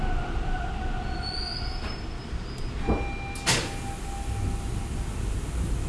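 Toronto T-1 subway car standing at a platform with its doors open: a steady low rumble from the car's equipment, with a few faint whines. A couple of clunks come about two and a half seconds in, the louder one a sharp knock just after, along with a brief steady tone.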